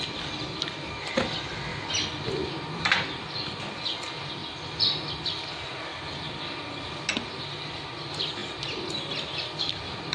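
Bird chirping: a dozen or so short, high chirps at irregular intervals over a steady low background noise.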